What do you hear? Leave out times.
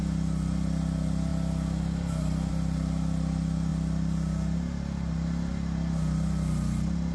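The Briggs & Stratton 12.5 hp gas engine of an Agrotk QH12 mini excavator runs steadily while the boom, arm and bucket are worked.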